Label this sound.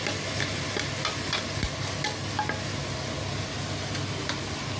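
water tap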